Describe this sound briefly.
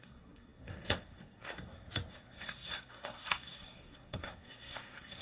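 Kraft cardstock being folded along its score lines and creased flat: scattered short, crisp paper crackles and taps with light sliding rustles.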